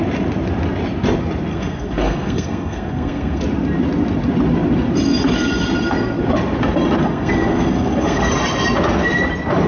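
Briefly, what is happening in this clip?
Vintage ex-Hannover tram, Hiroden car 238, rolling past on street track: a steady rumble of its running gear, loudest as it passes, with scattered clicks as the wheels cross track joints.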